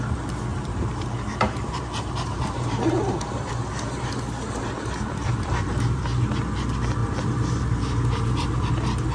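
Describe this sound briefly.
Pomeranian puppy playing on a hardwood floor: many small light clicks, like claws and paws on the wood, with panting.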